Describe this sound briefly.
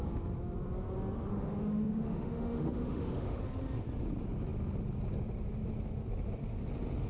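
Historic race car's engine heard from on board, pulling hard out of a corner.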